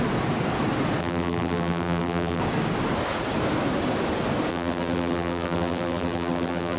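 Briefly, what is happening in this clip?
Trümmelbach Falls, glacier meltwater plunging through rock gorges inside the mountain: a steady, unbroken rush of falling water.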